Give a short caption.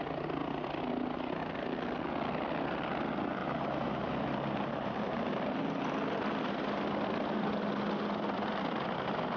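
Helicopter running at a mountain helipad, its turbine and rotor making a steady drone.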